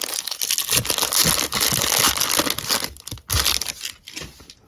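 Foil wrapper of a baseball card pack being torn open and crinkled by hand; the crinkling stops about three and a half seconds in, leaving a few faint ticks.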